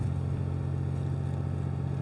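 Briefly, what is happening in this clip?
Steady, loud low drone of a fishing boat's engine running, with a few faint clicks.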